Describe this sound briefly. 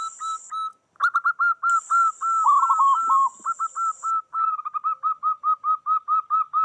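Several zebra doves (perkutut) cooing and answering one another: overlapping runs of quick, short, repeated coos, with lower falling notes in between.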